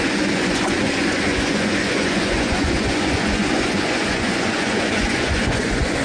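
Shallow stream water running steadily over rocks, with one sharp click about half a second in.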